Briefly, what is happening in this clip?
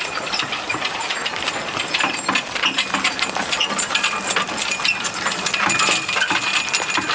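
Horse-drawn carriage on the move, its wheels and wooden fittings rattling and clicking irregularly.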